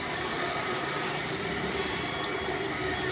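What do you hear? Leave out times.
Steady street background noise: a constant hum of traffic with no single event standing out.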